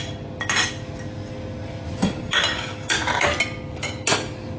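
A steel spoon scraping and tapping against a ceramic plate as diced cucumber is scraped off into a dish: several short clinks and scrapes with quiet gaps between.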